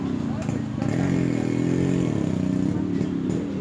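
People talking in an open street, with a motor vehicle engine running past for a second or so, about a second in.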